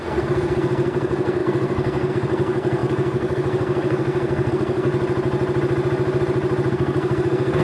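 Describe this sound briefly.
KTM Duke 200's single-cylinder engine idling steadily in neutral.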